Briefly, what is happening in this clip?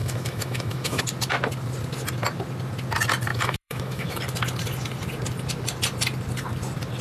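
A person eating: chewing and scattered sharp clicks of tableware, over a steady low hum.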